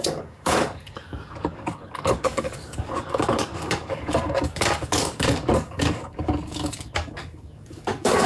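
Plastic spring clamps clicking and clattering as they are pulled off a glued plastic model fuselage and set down: an irregular run of sharp clicks, with a louder knock about half a second in and a louder, longer clatter near the end.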